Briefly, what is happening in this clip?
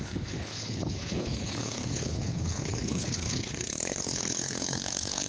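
Engines of vehicles passing on a street, their pitch rising and falling a couple of times over a steady low rumble.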